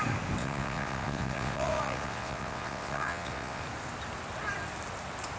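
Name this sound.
dog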